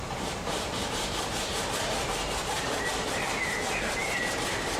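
Bristle brush rubbing oil paint into canvas in quick repeated back-and-forth strokes, several a second, blending the paint into a soft haze.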